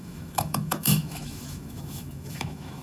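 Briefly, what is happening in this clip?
Large fabric shears snipping through stitched layers of fabric and stiffener as seam allowances are trimmed and curves clipped: scattered short cuts with pauses.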